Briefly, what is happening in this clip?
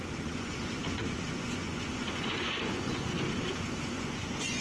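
Boom truck's diesel engine running steadily.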